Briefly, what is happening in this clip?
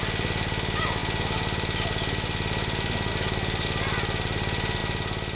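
A remote-control miniature hand tractor, built around a small reused electric motor, running steadily as it pulls a trailer loaded with logs.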